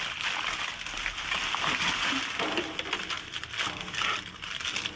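Hands rummaging through trash in a dumpster: continuous rustling and crinkling of bags and paper, with scattered small knocks and clicks.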